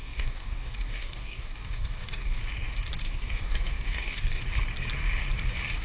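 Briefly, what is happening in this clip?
Mountain bike rolling down a gravel road, heard from a GoPro on the rider: tyre noise on gravel and wind on the microphone.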